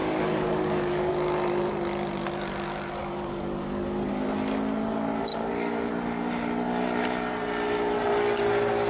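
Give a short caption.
Saito 1.25 four-stroke glow engine of an RC Midwest Citabria running steadily in flight overhead, a continuous propeller drone whose pitch dips slightly and rises again as the plane passes.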